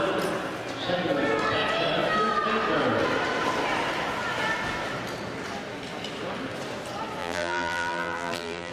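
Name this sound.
crowd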